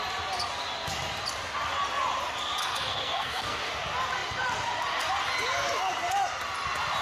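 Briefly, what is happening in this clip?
Indoor volleyball rally sounds in a large gym hall: a volleyball struck and bouncing on the court now and then, a few short high squeaks, over steady chatter and calls from players and spectators.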